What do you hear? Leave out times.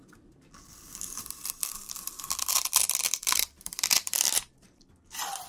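Raw sugarcane stalk being bitten and chewed close to the microphones: sharp cracks and crunches as the teeth split the hard, fibrous cane.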